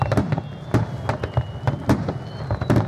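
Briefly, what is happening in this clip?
Fireworks display: a rapid barrage of aerial shell bursts, bang after bang, over a steady low rumble. Several whistles fall in pitch over the bangs.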